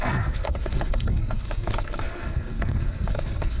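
Running footfalls on grass in a quick, steady rhythm, with wind buffeting the helmet-mounted microphone.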